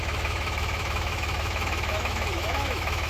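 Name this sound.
tractor engine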